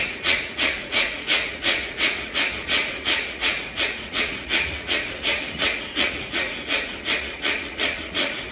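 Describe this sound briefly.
Breath of fire.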